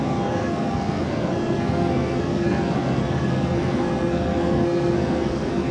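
Steady machinery hum of a hot forging line, with a few steady tones over an even noisy background and no press blows.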